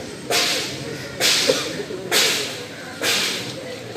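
A regular swishing: a sharp hiss about once a second, each one fading over half a second, four or five in a row.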